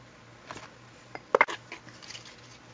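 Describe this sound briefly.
Scattered soft taps and knocks of a glass tumbler pressing out cookie circles in rolled dough on a wooden board.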